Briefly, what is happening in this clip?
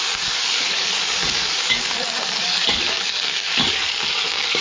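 Green beans stir-frying in a hot steel wok over a gas burner.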